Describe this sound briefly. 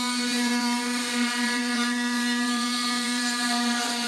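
Einhell 10.8-volt cordless Multimax oscillating multi-tool running with its grout blade, raking old grout out from between tiles.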